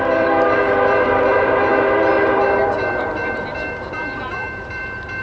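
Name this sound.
train horn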